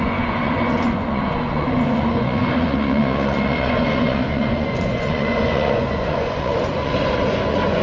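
Jet engines of a taxiing Boeing 767 running at low power: a steady rumble with a whine held on several pitches.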